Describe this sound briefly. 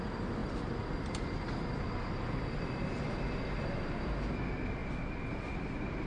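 Steady, loud noise of a metro train standing at a station platform with its doors open.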